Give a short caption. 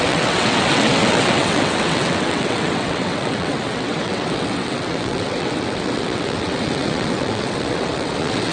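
Heavy storm surf breaking and surging against a pier.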